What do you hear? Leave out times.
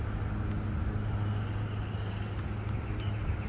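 Outdoor background sound: a steady low hum.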